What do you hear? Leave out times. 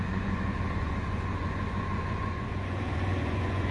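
Tractor engine running steadily while its front-end loader takes the weight of the rear of another tractor by a chain on the wheel.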